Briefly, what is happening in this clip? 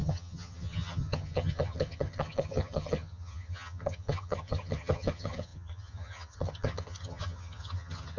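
Wooden spoon stirring thick, wet amlou paste in a glass bowl.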